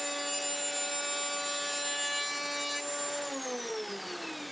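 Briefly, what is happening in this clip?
Table-mounted router with a rebating bit running at speed.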